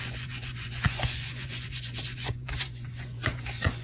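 A binder being handled and inspected: light rubbing and rustling against its cover, with a sharp click about a second in and three louder clicks close together near the end.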